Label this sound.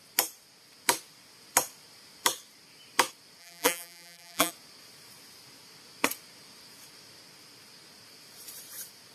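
knocking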